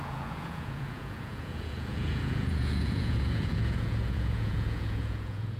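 A motor vehicle's engine running close by, a low steady hum that grows louder about two seconds in and cuts off suddenly at the end.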